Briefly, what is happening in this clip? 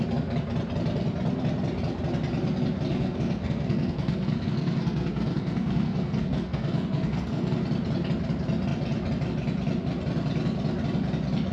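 2014 Harley-Davidson Heritage Softail's Twin Cam V-twin idling steadily on a freshly flashed Vance & Hines FP3 fuel map.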